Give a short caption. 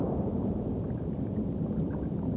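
Low, muffled underwater rumble: a steady wash of deep water noise with no distinct events.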